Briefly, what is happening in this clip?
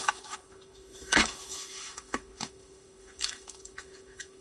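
Clear plastic stamp-set case and photopolymer stamps being handled.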